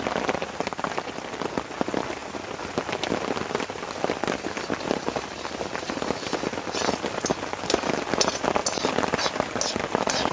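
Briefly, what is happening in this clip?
Rain falling steadily on the tent and tarp, a dense hiss full of small drop ticks.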